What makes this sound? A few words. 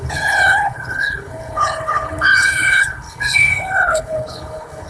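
cat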